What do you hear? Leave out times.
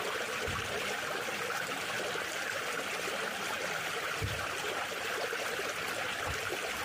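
Steady, even rush of flowing stream water.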